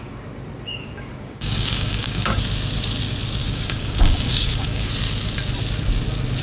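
Onion rings frying in melted butter in a frying pan. After a quiet start there is a steady sizzle from about a second in, with a few sharp knocks of metal tongs against the pan, the loudest about four seconds in.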